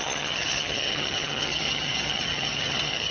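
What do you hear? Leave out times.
Model train running along the layout with the camera riding on it: a steady high whine and rolling rumble, with a few scattered clicks, against indistinct background voices.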